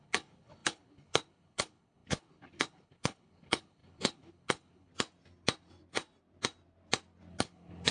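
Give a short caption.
Hand hammer forging a steel rebar knife blade on a steel post anvil.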